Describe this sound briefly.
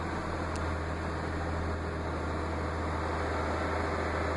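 Steady drone of a truck's engine and road noise heard from inside the cab while driving, with a constant deep hum.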